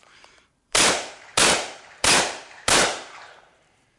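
Four gunshots fired at a steady pace, about two-thirds of a second apart, each followed by a fading echo.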